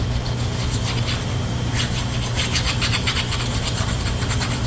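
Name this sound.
paper rubbing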